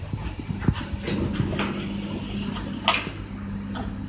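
Hitachi rope elevator's car doors opening at the rooftop floor: a steady low hum of the door operator with several knocks and clicks, the sharpest about three seconds in.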